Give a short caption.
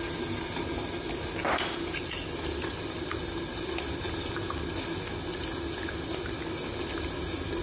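Chicken sizzling as it cooks, a steady hiss throughout, with a few light clicks and knocks.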